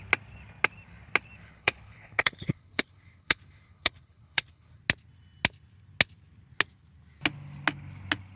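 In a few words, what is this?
hammer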